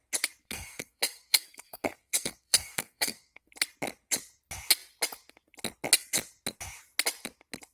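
Human beatboxing: a fast run of short percussive mouth sounds, about three to four a second, with brief silences between.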